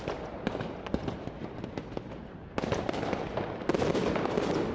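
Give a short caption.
Aerial fireworks display: repeated sharp bangs of bursting shells with crackling between them.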